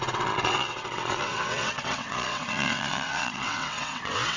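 Trail motorcycle engine revving, its pitch rising and falling several times as the throttle is worked.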